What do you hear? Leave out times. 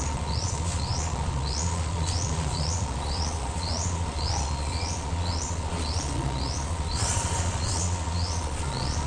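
Gas stove burner running low under a covered pan: a steady low hum.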